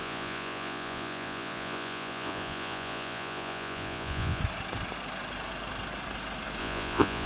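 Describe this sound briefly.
Steady hum of a Mercedes Sprinter 516 CDI's four-cylinder diesel engine idling.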